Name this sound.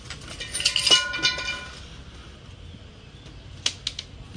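clinking objects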